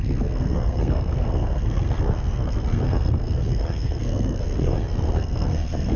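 Strong wind buffeting a camera microphone on a kayak at sea: a loud, steady low rumble with hiss above it and a thin, steady high tone running through it.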